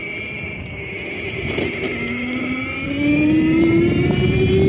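Go-kart motor running while the kart drives along, its pitch rising steadily from about two seconds in and getting louder about a second later as the kart speeds up.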